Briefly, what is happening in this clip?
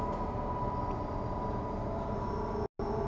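Loud, continuous mechanical rumble with sustained whining tones running through it, broken by about eleven sudden, brief silent dropouts.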